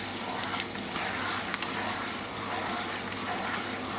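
Seafood pasta sauce sizzling and bubbling in a frying pan while linguine is stirred through it, with a few light clicks of the utensil against the pan.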